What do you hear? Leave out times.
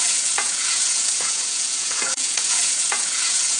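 Onion and masala frying in oil in a metal kadai, a steady sizzle, with a metal spoon stirring and scraping and knocking against the pan again and again.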